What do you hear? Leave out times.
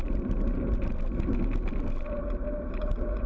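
Wind and road noise on a handlebar-mounted camera during a fast bicycle descent.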